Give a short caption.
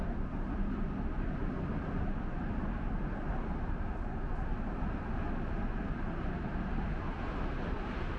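Steady running rumble of an LRT-1 fourth-generation light-rail train, heard from inside the carriage, with no sudden changes.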